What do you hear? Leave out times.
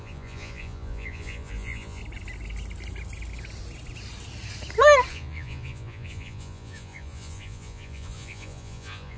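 Juvenile ducklings (Pekin and others) calling.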